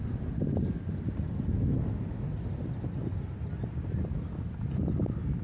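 Wind buffeting the microphone: a low, irregular rumble that swells in gusts.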